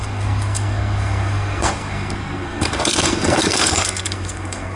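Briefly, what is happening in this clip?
Short bursts of plastic packaging and small die-cast toy cars being handled.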